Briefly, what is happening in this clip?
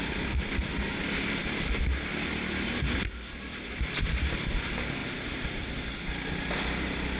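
Go-kart driven at speed around an indoor track, heard from a camera on board.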